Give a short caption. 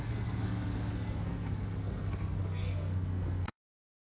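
Turbocharged Coyote V8 in a Ford F-150 Lightning pickup, heard from inside the cab under hard acceleration. The engine pitch climbs in two long pulls, each falling back at a shift.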